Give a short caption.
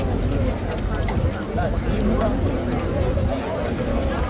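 Indistinct chatter of a group of men talking at once, with a few sharp clicks scattered through it.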